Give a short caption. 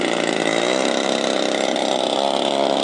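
Engine of a radio-controlled P-51 Mustang model running hard through its takeoff run.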